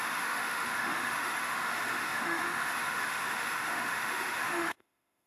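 Countertop blender motor running steadily with a faint high whine, blending a liquid mousse mixture, then switched off about four and a half seconds in, cutting off suddenly.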